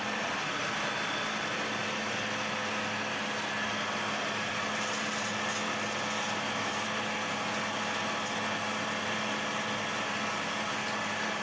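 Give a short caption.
John Deere 8100 tractor and John Deere 946 MoCo discbine running together while mowing hay: a loud, steady, unchanging drone with a constant hum.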